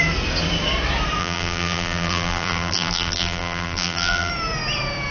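Two cats growling and yowling at each other in a standoff: long, drawn-out wavering wails, with one louder wail falling in pitch about four seconds in. A mother cat is warding off a feral cat from her kittens.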